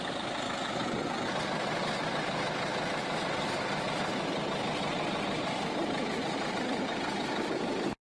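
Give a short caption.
Deutz-Fahr tractor's diesel engine running steadily under load while pulling a 28-disc harrow through the soil.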